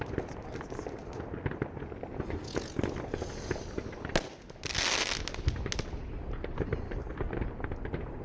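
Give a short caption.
Many fireworks and firecrackers going off at once: a dense, continuous crackling and banging.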